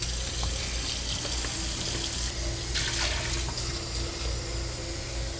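Kitchen faucet running a steady stream of water. It is turned on right at the start and shut off shortly before the end.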